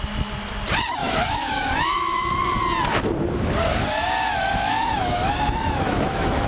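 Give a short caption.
ImpulseRC Alien FPV racing quadcopter's brushless motors and propellers whining, the pitch rising and falling constantly with throttle as it flies, recorded on board.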